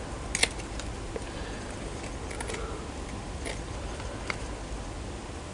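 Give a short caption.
Scissors snipping through stiff crinoline backing fabric: faint, short snips at irregular intervals with quiet gaps between them.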